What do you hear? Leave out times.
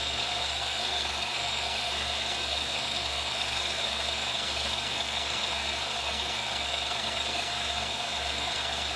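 Film projector running: a steady mechanical whir with a low, pulsing hum underneath.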